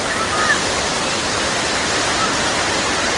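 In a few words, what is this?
rushing water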